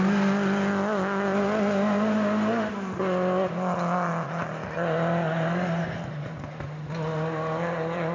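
Renault Clio rally car's engine held at high revs as the car drives through a bend and away up the road. The engine note breaks briefly about three times and eases off toward the end.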